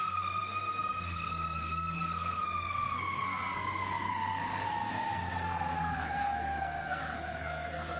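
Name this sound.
fire engine siren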